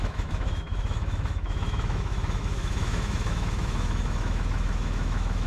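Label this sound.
skid steer engine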